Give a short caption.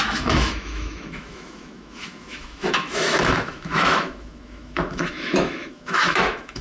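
Kitchenware being set out on a countertop: plates, bowls, a metal box grater and a frying pan put down one after another, making irregular clunks, clatters and scrapes.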